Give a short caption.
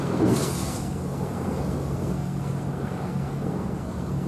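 Steady low drone of a passing ship's engines, mixed with wind noise on the microphone and sea wash.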